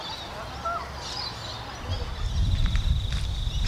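Birds calling, in short curved calls, with a low rumble like wind on the microphone starting about two-thirds in and a steady high buzzing trill setting in at the same time.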